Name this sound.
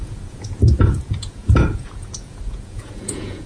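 food handling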